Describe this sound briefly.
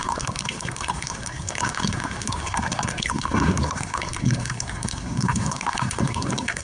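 Shallow water running over stones: a constant patter of small splashes and drips over a steady rush, with an occasional deeper gurgle.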